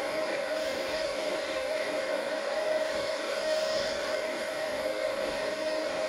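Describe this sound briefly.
Wood lathe running with a steady whine at about 2700 rpm while a gouge cuts the paper body of a pencil to a point. The scraping cuts come and go.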